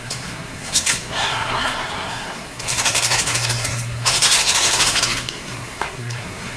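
Soft brushing of a watercolour brush over wet paper in short strokes, softening the edges of a painted sky, over a faint steady low hum.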